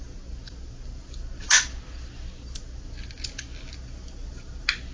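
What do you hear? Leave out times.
CRKT Raikiri folding knife's blade being worked open and closed, giving sharp metal clicks as it locks and releases.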